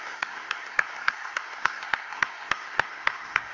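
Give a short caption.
Congregation applauding in a packed church.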